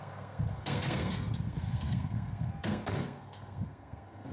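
A glass soufflé dish slid onto the wire rack of a Hotpoint Ariston oven and the oven door pushed shut: two sharp knocks about two seconds apart, with scraping between them.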